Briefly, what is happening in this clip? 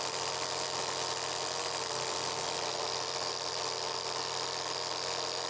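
Small electric motor whining steadily as it spins a Lego Technic inline-four engine model, its plastic crankshaft and pistons whirring.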